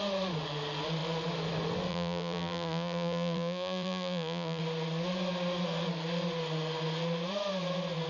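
FPV drone's electric motors and propellers whining, heard from the onboard camera, held at a fairly steady low-flight throttle with small brief blips in pitch every few seconds.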